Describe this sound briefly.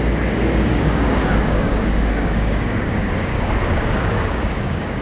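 Road traffic on a city street, a steady rumble of passing cars.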